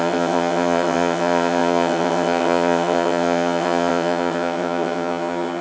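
Single-burner propane outdoor cooker running with its flame lit: a steady rushing noise of burning gas, easing slightly near the end.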